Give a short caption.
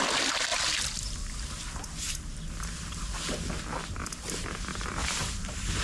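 A hooked bass being fought and reeled in from a kayak.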